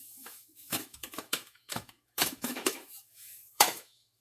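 Plastic food processor lid being twisted off and the bowl handled: a string of irregular clicks and clacks, the loudest a sharp knock near the end.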